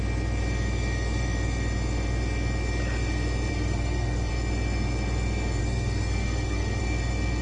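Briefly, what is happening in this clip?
Steady electrical hum with an even hiss underneath, unchanging throughout, with no distinct events standing out.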